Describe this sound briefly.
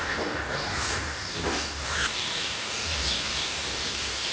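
Room ambience: a low steady hum with scattered small clicks and rustles.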